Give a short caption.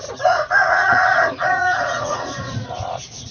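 Chickens clucking in short calls.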